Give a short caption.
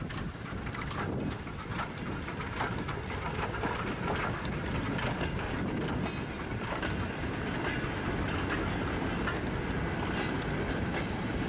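A steam goods train passes: a small saddle-tank locomotive hauling a rake of four-wheeled mineral wagons.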